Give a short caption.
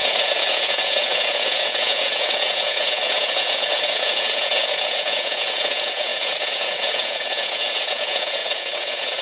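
Styrofoam packing pellets, charged to tens of kilovolts, bouncing between the aluminium-taped base and lid of a plastic CD spindle cover in a fast, continuous rattle.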